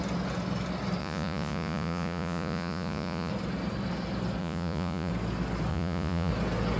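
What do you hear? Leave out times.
Diesel engine of a Demag DF 65C tracked asphalt paver running steadily.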